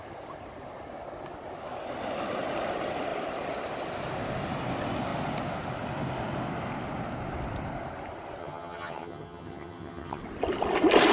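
Surf washing onto a sandy beach: a steady rush of waves that swells and eases, then a louder, rougher rush of surf starting about ten and a half seconds in.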